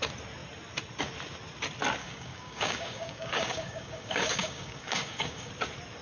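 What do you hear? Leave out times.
Two long-handled hoes chopping into soil while weeding among young corn.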